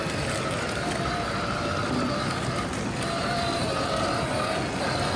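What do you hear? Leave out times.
Axial SCX6 Honcho 1/6-scale RC crawler's electric motor and geared drivetrain whining at crawling speed, the pitch wavering as it works over rocks.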